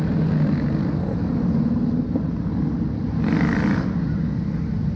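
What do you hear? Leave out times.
Motorcycle engine running steadily at low parade speed.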